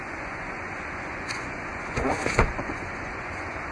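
Third-row seat of a 2017 Chrysler Pacifica dropping into its Stow 'n Go floor well after its release straps are pulled, landing with a short clatter and thud a little past two seconds in, over a steady background hiss.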